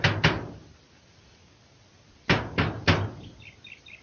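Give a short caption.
Sharp knocks in quick runs.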